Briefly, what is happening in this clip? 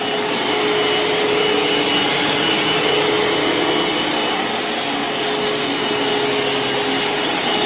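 Eureka Brushroll Clean Technology AS3401A bagless upright vacuum cleaner running on carpet: a steady rushing motor noise with a constant high whine over it.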